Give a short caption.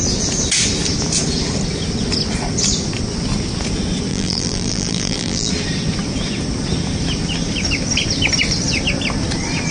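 Small birds chirping in quick runs of short high calls, coming and going in clusters.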